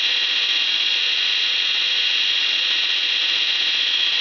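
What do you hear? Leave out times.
Homemade transistor inverter for electrofishing, built with two transformers, running under a halogen-lamp load and giving off a loud, steady, high-pitched electrical whine.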